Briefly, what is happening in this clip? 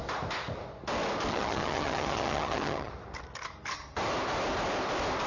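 Automatic rifle fire in long continuous bursts.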